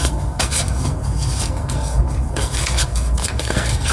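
Paper rustling as paper money is handled and slipped into a paper envelope, with a few sharp crisp snaps of paper.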